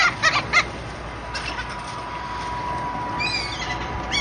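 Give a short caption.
Gulls calling.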